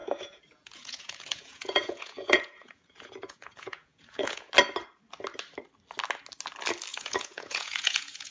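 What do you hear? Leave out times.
Clear plastic vacuum packaging around a pork tenderloin crinkling and rustling as it is worked open and pulled off the meat by hand, in irregular bursts with a few sharp clicks or knocks.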